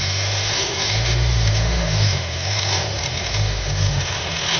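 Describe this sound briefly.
Miniature rotary-brush carpet cleaning machine spinning on a wet, foamy rug: a continuous wet scrubbing and swishing as the brush is worked back and forth through the soap.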